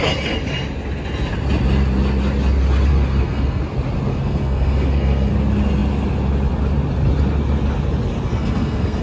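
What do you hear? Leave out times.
Road traffic.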